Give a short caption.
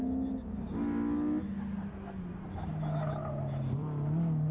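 A car engine driven hard through a cone course, its pitch climbing and dropping again and again as the driver accelerates and lifts between the cones.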